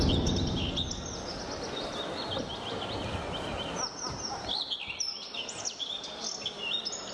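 Birdsong recording with many quick chirps and trills, played over the hall's sound system as the opening of the routine's soundtrack, over a loud, steady, noisy background.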